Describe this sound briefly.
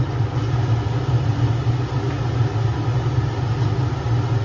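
Steady low mechanical hum with an even rushing noise over it, unchanging throughout.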